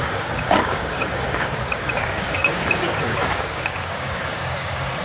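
Insects trilling steadily as one continuous high tone, with scattered short chirps and a couple of faint taps.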